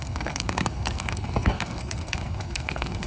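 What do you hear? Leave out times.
Open wood fire of logs and brush burning, crackling with irregular sharp pops and snaps.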